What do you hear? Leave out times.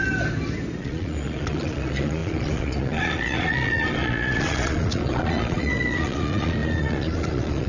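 Rooster crowing.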